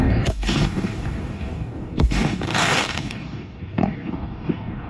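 Brothers Pyrotechnics Unmatched 5-inch canister shell fired from a mortar tube. The launch thump comes about half a second in, and the shell breaks overhead with a louder, sharp report under two seconds later. A brief hiss and two faint pops follow.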